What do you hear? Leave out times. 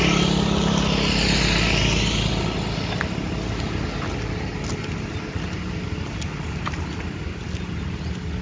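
A motor vehicle passes by.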